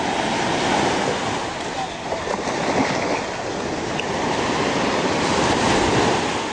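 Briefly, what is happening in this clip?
Small Gulf surf breaking and washing up onto a sandy beach.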